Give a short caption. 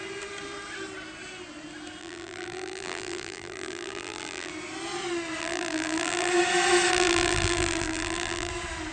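Walkera F210 racing quadcopter's brushless motors and propellers buzzing in flight, the pitch wavering up and down with the throttle.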